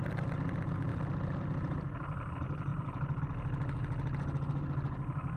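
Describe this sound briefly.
A racing motorboat's engine running steadily at speed, a low, even drone.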